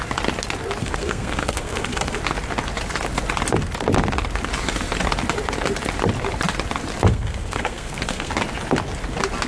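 Rain falling, with many irregular drops tapping close by and a few louder single drips now and then.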